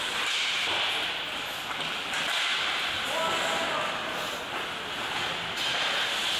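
Ice hockey game in play: a steady hiss of skate blades on the ice, with scattered knocks of sticks and puck and a low thud near the end. Players' voices come and go.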